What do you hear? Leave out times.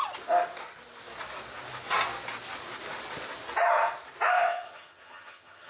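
Dog barking in repeated runs of two to five sharp barks, with short pauses between the runs, over the steady rolling hiss of a carpet-covered slatmill.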